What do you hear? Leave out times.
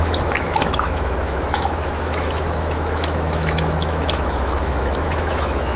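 Flowing river water.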